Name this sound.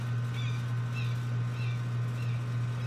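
bird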